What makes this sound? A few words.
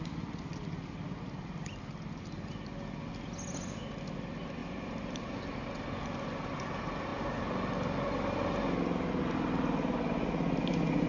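motorcycle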